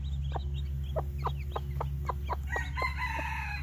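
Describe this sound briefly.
Hmong hen clucking softly and repeatedly with her chicks peeping around her. Louder calls, including rooster crowing, come in several times, over a steady low hum.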